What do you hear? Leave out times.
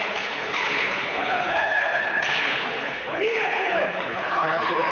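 Ice hockey game sound: scattered shouts from spectators and players, with several sharp thuds and slaps of puck, sticks and bodies against the boards.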